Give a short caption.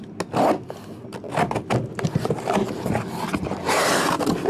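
Sealed cardboard case being opened by hand and the shrink-wrapped hobby boxes inside slid out and stacked: cardboard scraping, rustling and knocks.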